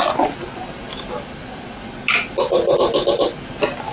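Plastic bag of brown sugar crinkling as it is handled and shaken out, with a quick run of about seven short rustles a little past two seconds in.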